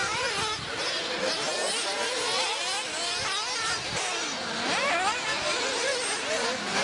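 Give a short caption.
Several 1/8-scale nitro RC buggies' small two-stroke glow engines running at once, their high-pitched whines overlapping and constantly rising and falling as the drivers work the throttle.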